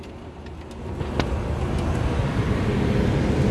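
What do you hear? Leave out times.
Jet cockpit noise.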